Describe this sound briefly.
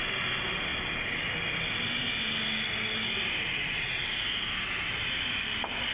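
Glassworking bench torch flame hissing steadily while glass is worked in it.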